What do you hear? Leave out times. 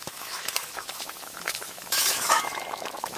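Thick fish curry boiling hard in a metal kadai.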